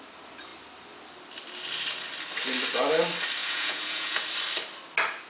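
Wet clay being worked on a potter's wheel: a hissing scrape that lasts about three seconds, followed by a sharp click.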